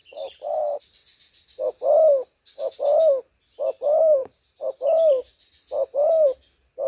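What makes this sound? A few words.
dove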